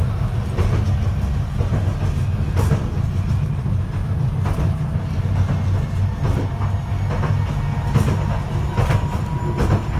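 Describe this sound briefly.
Running noise inside a Fukui Railway F1000-series low-floor tram at speed: a steady low rumble of wheels and running gear.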